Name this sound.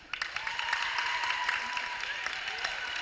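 crowd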